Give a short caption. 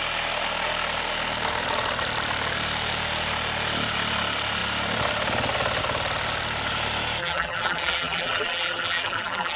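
Reciprocating saw running steadily as its blade cuts through the metal end of a microwave magnetron held in a vise.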